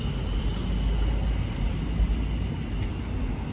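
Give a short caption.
A High Speed Train made up of a Class 43 diesel power car and Mark 3 coaches approaches and runs past.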